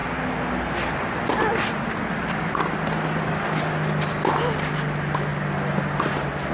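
Tennis ball struck by racket strings in a rally: two loud, sharp hits about three seconds apart, each answered by a fainter hit from the far end of the court. A low steady hum runs underneath.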